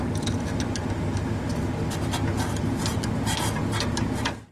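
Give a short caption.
A steady low mechanical hum throughout, with scattered light metal clinks and scrapes as a hose clamp and oxygen sensor socket are worked onto the rear oxygen sensor on the exhaust pipe.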